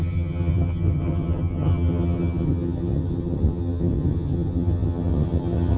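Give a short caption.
Lockheed U-2's jet engine heard with heavy wind rumble on the microphone.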